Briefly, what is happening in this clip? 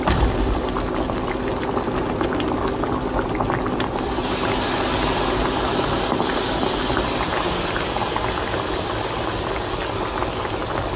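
Liquid boiling in a cooking pot, with scattered clicks and taps of a utensil against the pot.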